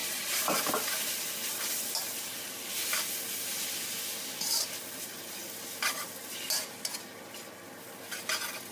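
Glass noodles and scrambled egg sizzling in oil in a hot wok while a spatula stirs and tosses them. Irregular scrapes and knocks of the spatula against the pan sound over a steady frying hiss, busiest just over half a second in.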